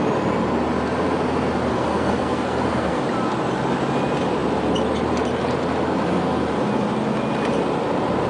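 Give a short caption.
Scania CN94UA OmniCity articulated city bus heard from inside the cabin, pulling away from a stop.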